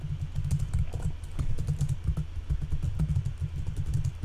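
Typing on a computer keyboard: a quick, uneven run of key clicks.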